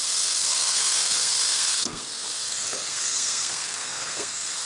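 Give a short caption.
Compressed air hissing from a shop air hose used to work the forklift's hydraulic lift cylinder. The hiss swells and eases as the air is let in and shut off, cutting off sharply a few times, with several short clicks from the fittings.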